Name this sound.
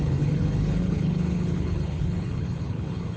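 rumble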